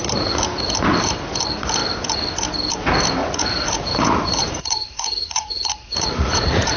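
Crickets chirping faintly in a steady pulsing rhythm, about four chirps a second, with a few soft knocks now and then.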